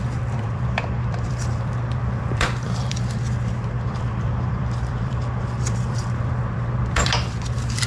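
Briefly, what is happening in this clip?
Light clicks and metallic taps of a hand tool working a fitting under a motorcycle engine.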